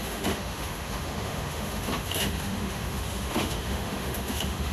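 A few faint, separate taps and scrapes of a knife against a wooden cleaning table as a fish fillet is trimmed, over a steady low rumble.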